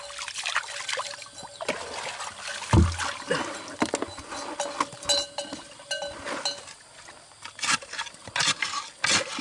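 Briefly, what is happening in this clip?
Hands splashing and scooping in shallow muddy water.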